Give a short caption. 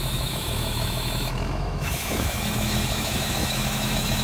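2000 Ford service truck's diesel engine idling steadily.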